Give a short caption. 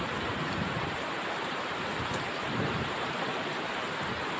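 Heavy typhoon rain pouring steadily, a dense hiss of downpour on the street and roofs, with occasional brief low rumbles.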